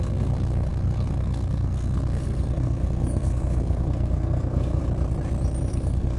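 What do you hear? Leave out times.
MAZ 203.065 city bus running, heard from inside the passenger cabin as a steady low engine drone.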